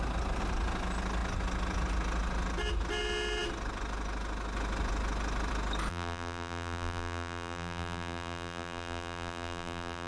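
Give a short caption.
Road traffic: a motor vehicle running steadily with a deep rumble.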